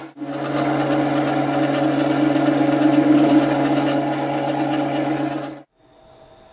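Mini lathe running while it machines a cast-iron block, first turning it and then drilling its end. The steady motor sound breaks off briefly about half a second in and stops about five and a half seconds in, leaving only a faint hum.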